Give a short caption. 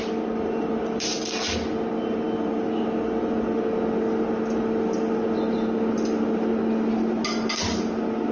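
Inverter TIG welding machine humming steadily, with about six short hissing bursts from the torch as the arc is struck for brief tack welds on stainless steel railing pipe.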